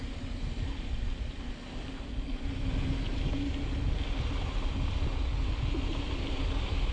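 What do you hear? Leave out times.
Wind rushing over the microphone of a moving bicycle, with a steady hum and hiss from the heavy bike's tyres rolling on the road.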